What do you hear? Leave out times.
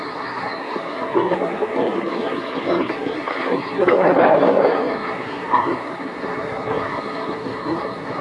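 Electric Losi Promoto-MX RC motorcycles running around the dirt oval.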